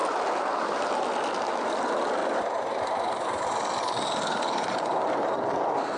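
A 16 mm scale live-steam garden railway train running on 32 mm gauge track: a steady rushing hiss of steam and rolling wheels, with light clicking over the rail joints. The sound shifts about two and a half seconds in, when a locomotive close to the track comes into view.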